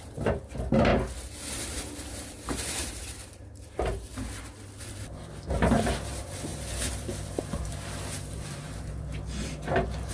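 Dough being kneaded by hand in a plastic basin: irregular soft knocks and scuffs over a low steady hum.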